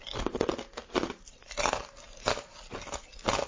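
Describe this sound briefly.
Hard clear ice being bitten and chewed close to the microphone.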